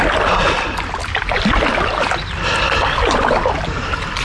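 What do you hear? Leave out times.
Kayak paddle strokes dipping and splashing in pond water, several in a row.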